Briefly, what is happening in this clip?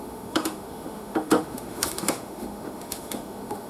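Irregular small clicks, taps and knocks of hand work as a speaker is fitted back into a radio chassis.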